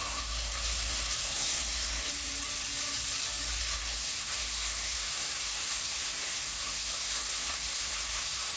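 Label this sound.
frying bacon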